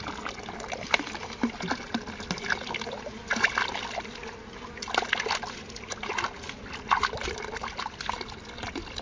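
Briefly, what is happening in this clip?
Water trickling and splashing, with many scattered small clicks and knocks.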